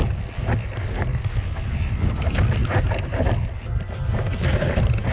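Mountain bike ride down a rough natural trail: wind rumbles steadily on the camera microphone, while the bike rattles over the ground with many short knocks and clicks.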